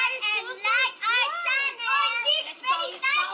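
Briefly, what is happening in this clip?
Young children talking and chattering in high voices, with no clear words.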